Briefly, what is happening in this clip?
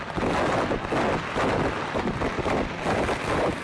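A barrage of ground-level firecrackers going off in rapid, unbroken succession, loud bangs and crackling that start suddenly and ease slightly in places before building again.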